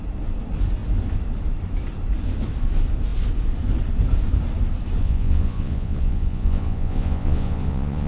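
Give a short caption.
JR Shikoku KiHa 54 diesel railcar, heard from inside the cabin, pulling away from a stop: its two under-floor Niigata DMF13HS diesel engines running under load, the low engine and running noise building as the car gathers speed. Occasional sharp clicks and knocks.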